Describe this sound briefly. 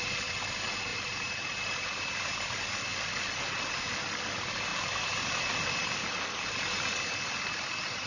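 Steady aircraft cabin noise, most likely a helicopter's engine and rotor: a constant high whine over an even rushing noise that does not change.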